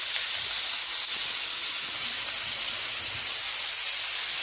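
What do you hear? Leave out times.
Mutton seekh kababs sizzling and crackling as they shallow-fry in hot oil in a pan.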